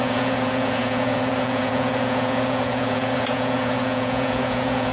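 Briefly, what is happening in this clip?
Steady motor hum of a kitchen exhaust fan running.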